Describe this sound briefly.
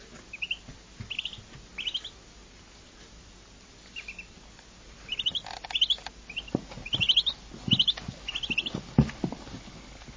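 A brood of ducklings peeping: short, high, upward-sliding cheeps coming in scattered clusters, with a few soft knocks among them.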